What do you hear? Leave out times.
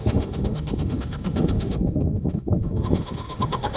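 A handsaw cutting through a wooden board in quick, rasping strokes, in two spells with a short break.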